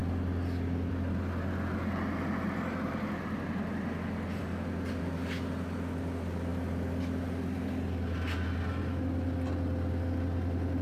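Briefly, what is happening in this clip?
Jungheinrich forklift truck's engine idling steadily, a low even drone, with a few faint clicks.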